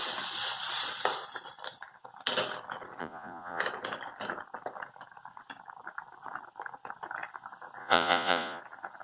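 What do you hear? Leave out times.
Plastic spoon stirring and scraping rice as it fries in oil in a metal pot.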